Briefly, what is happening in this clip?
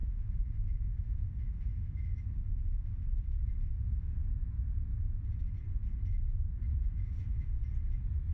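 Steady deep rumble of the ferry MV Armorique under way, heard from its open deck, with wind on the microphone.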